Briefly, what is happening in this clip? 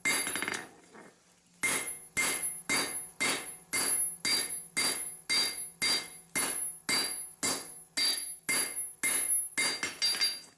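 Cross-peen hammer striking a red-hot railroad spike on a steel anvil.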